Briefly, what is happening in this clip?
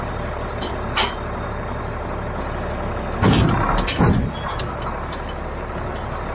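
John Deere tractor engine idling steadily. Several loud metallic clunks and knocks sound over it.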